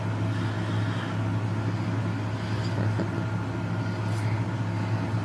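Box fan running with a steady low electric hum. A couple of faint ticks, about three and four and a half seconds in, from a husky puppy chewing a rubber Kong toy.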